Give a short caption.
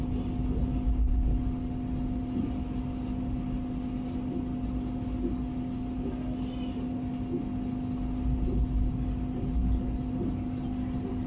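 Steady low hum with a fainter, higher steady tone above it, under a low rumble that swells now and then.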